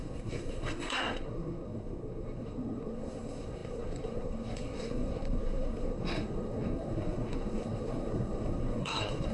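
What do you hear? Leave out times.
Steel knives and forks scraping and clinking on ceramic plates as steak is cut.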